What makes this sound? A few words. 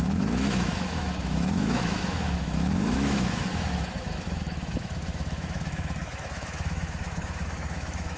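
motorcycle engine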